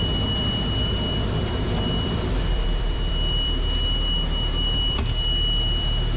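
A fire truck's diesel engine idling, heard from inside the cab, with a steady high-pitched warning tone held throughout: the dash alarm for check engine and low coolant. A single click about four and a half seconds in.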